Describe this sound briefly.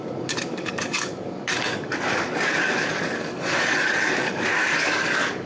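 Handling noise from a tinplate toy tram turned over in the hands: scattered light clicks and taps.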